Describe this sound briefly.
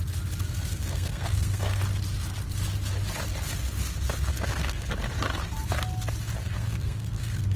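Clear plastic glove crinkling as a hand rubs marinade into raw pig legs in a metal tray, making many small irregular crackles and rustles over a low hum.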